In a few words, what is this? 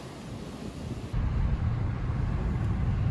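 car interior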